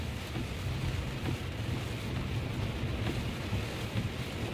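Heavy rain drumming steadily on a moving car's windshield and body, heard from inside the cabin. Under it runs a low steady rumble of tyres on the flooded road.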